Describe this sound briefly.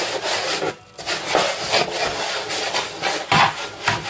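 Semolina being rubbed and rolled by hand against a wooden bowl to form berkoukes pearls: a gritty, rasping scrape in irregular strokes.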